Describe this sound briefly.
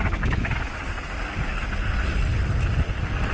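Wind buffeting an action camera's microphone during a fast mountain-bike descent, over the steady crunch of knobby tyres rolling on a gravel trail and the rattle of the bike over bumps.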